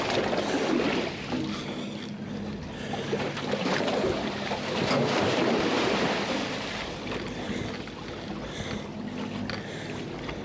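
Wind buffeting the microphone and water splashing at the boat's stern over a steady low hum of the boat's machinery, the splashing and wind swelling about a second in and again between about four and seven seconds in.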